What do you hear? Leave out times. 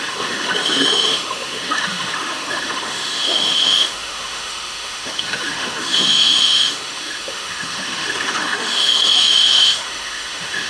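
Scuba regulator breathing underwater.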